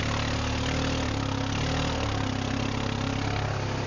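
Vehicle engine running steadily, heard from inside the cabin: an even low hum under constant rushing noise.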